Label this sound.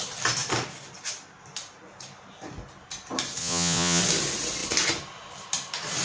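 utility knife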